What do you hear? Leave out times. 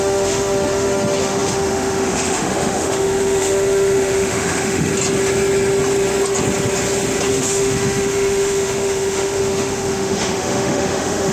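Conductor tensioner machine running during stringing: a steady whine over constant engine and hydraulic machine noise, with a few light clicks here and there.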